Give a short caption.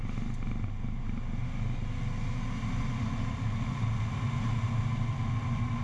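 Subaru's flat-four boxer engine working hard on a circuit lap, heard from inside the cabin. Its note repeatedly climbs and drops as the car goes through the gears and brakes for corners, over steady wind and tyre noise.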